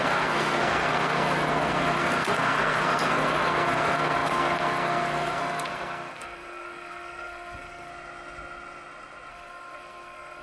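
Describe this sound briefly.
Steady engine hum of the fire engine's pump running, with a loud rushing hiss over it and one sharp click.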